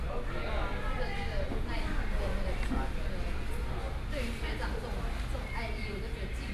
In the fast-food restaurant （KFC）, Traffic Sound
Binaural recordings
Mingli Road, Hualien County, Taiwan